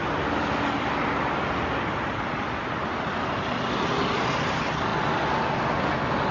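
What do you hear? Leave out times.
Steady road traffic noise from passing motor scooters, motorbikes and a van, with faint engine tones rising and falling as they go by.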